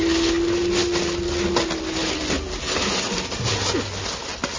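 Clear plastic bag rustling and crinkling as it is pulled off an audio mixer. A steady hummed-sounding tone fades out about halfway through.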